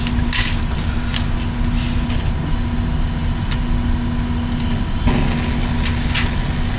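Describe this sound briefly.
Bench gas tap opened to a Bunsen burner.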